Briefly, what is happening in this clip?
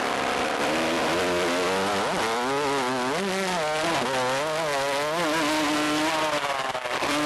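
Dirt bike engine heard from the rider's onboard camera, revving up and falling away again and again as the bike accelerates, shifts and backs off around a motocross track, over a steady rushing noise.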